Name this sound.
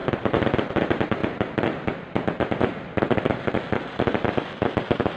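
fireworks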